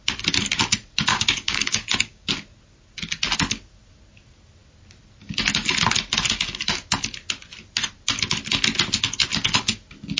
Sound effects > Objects / House appliances
Keyboard typing 01
I typed on my Logitech MK370 keyboard at my desk. Desk is made from pressed wood with plastic cover on top. - Quality: bit of reverb from the lack of sound-proofing.